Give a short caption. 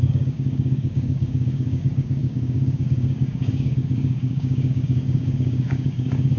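Piranha pit bike's small single-cylinder four-stroke engine idling steadily, with no revving.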